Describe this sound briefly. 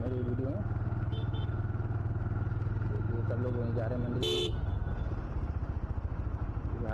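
Motorcycle engine running steadily under loud road and wind noise while riding through traffic. Several short vehicle horn honks sound along the way.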